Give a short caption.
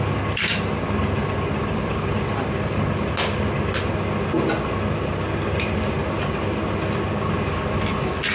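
Eggs cracked one by one against the rim of an aluminium pot.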